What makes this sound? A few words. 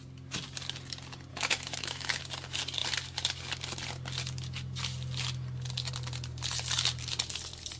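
card pack wrapper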